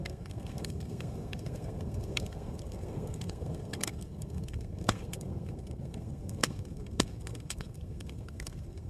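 Wood fire burning in a fireplace: a steady low rumble of flames with frequent sharp crackles and pops. Three pops stand out as louder, about five, six and a half and seven seconds in.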